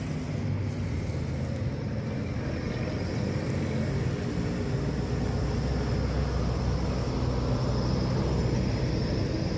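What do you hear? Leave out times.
Road traffic going past close by: the low diesel engine rumble of large intercity buses mixed with motorcycles.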